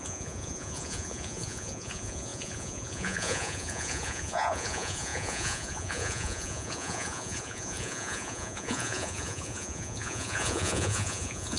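Water trickling and dripping steadily, with a sharp thump about eleven seconds in.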